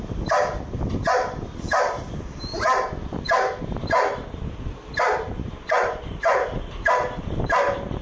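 Doberman barking angrily over and over at a lizard on the window, a steady run of about twelve loud barks, roughly one and a half a second.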